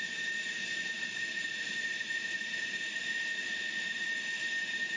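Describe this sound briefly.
F-16's single jet engine running steadily at ground idle during pre-flight checks: an even hiss with a steady high-pitched whine.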